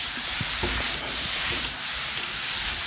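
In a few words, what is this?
chalkboard eraser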